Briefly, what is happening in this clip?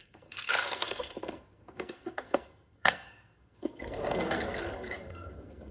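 Plastic toy garbage truck and toy trash bins handled on a hard floor: plastic clicks and clatters, with two longer spells of low rumbling as the truck's wheels roll.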